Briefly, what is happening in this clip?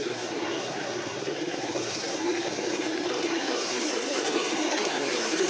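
A farm stock pulling tractor's diesel engine running hard and steady under load as it drags the weight-transfer sled, its pitch holding nearly level throughout.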